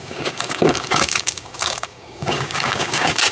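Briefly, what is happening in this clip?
Foil Upper Deck hockey card packs crinkling and rustling in separate bursts as they are handled and stacked.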